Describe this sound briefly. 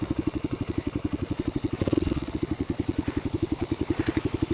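Kawasaki KLX250S single-cylinder four-stroke engine with an aftermarket Muzzy exhaust, running at low speed with an even pulse of exhaust beats.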